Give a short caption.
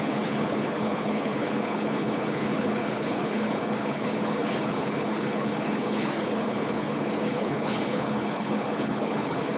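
Steady hum of room air conditioning, with a few brief, sharp crackles of adhesive tape being drawn off its roll.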